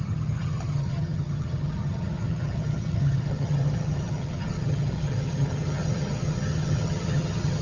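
Diesel locomotives of an approaching BNSF freight train, a steady low engine rumble that grows slowly louder as they come closer.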